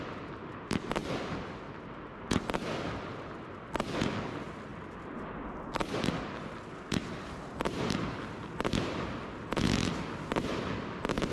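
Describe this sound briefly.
Pyroworx Crucible 25-shot 30 mm firework barrage cake firing.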